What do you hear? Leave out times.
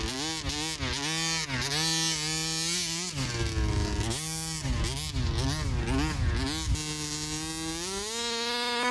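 Rovan Baja 1/5-scale RC buggy's small two-stroke petrol engine, revved up and down again and again as it is driven.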